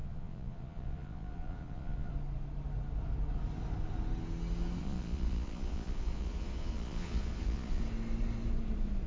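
Car engine and road rumble heard from inside the cabin as the car is driven at speed. The engine note holds steady, climbs in pitch from about three seconds in, and drops just before the end.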